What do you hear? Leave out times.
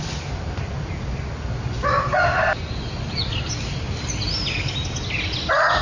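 A rooster crowing.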